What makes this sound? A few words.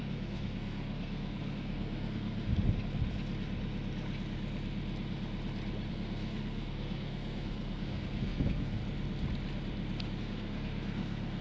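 boat engine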